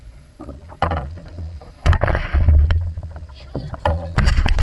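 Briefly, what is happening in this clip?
Knocks and bumps of handling against a plastic fishing kayak over a steady low rumble of wind and water on an action camera, as a small shark is lifted aboard.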